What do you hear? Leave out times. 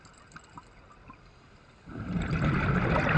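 Scuba diver breathing through a regulator underwater.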